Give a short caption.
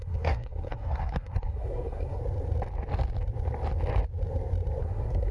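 Muffled sound picked up by a waterproof camera held underwater: a steady low rumble with scattered knocks and clicks from handling and movement in the water.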